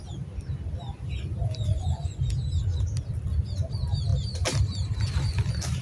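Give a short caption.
Low rumble of wind buffeting the microphone.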